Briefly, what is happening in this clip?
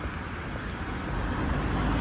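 Street traffic noise.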